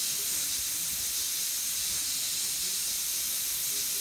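Hot-air plastic welding gun blowing a steady hiss of hot air onto the saw-cut edge of a polycarbonate sheet, melting the edge.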